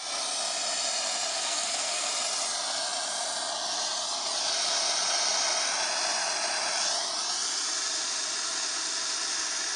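Small handheld gas torch burning with a steady hiss.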